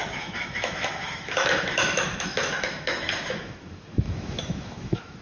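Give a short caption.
Spoon stirring batter into melted butter in a small glass bowl, clicking and scraping against the glass.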